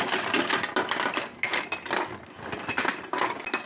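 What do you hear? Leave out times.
Hard plastic toy kitchen pieces (play fruit, plates, cutting board) clattering and knocking together as they are handled, mixed with the crinkle of crumpled paper lining being pulled from a cardboard box.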